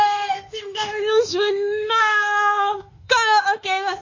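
A woman singing in a high voice, holding long drawn-out notes with short breaks, then a few quicker, wavering notes after a brief pause about three seconds in.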